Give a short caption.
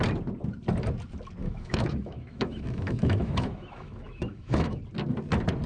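Rowing an aluminium jon boat with wooden oars.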